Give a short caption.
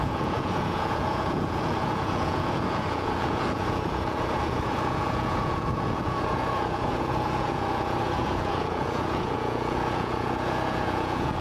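ATV (quad) engine running at a fairly steady pitch while the quad is ridden along a dirt trail, heard from the rider's mounted camera.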